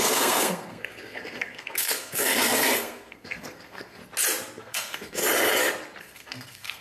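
A person slurping noodles with loud, hissing sucks, about five of them, the longest about a second, with short pauses between.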